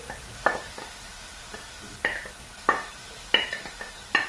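Wooden spatula knocking against a plate and a clay cooking pot as sliced onions are scraped into hot oil: several sharp knocks with a brief ring, about a second apart and louder toward the end, over a faint sizzle.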